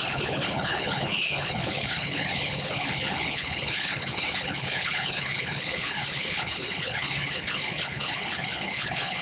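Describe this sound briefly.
Belt-driven wood lathe running steadily, spinning a turned wooden spindle.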